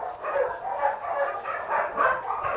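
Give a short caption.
Many dogs barking at once, a continuous clutter of overlapping barks from a kennel full of shelter dogs.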